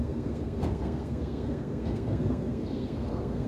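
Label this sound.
train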